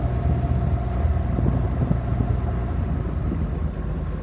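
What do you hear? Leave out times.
Suzuki Grand Vitara SUV driving on a gravel road: steady engine hum over tyre rumble, heard from a camera on the car's roof.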